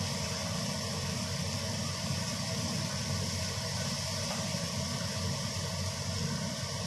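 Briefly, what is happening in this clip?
Spice paste frying in oil in a wok, a steady sizzle over a low hum.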